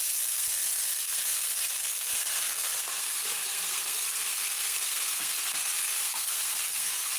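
Diced onion, pickled gherkin and beetroot sizzling in hot oil in a frying pan, a steady hiss, as they are stirred with a wooden spoon.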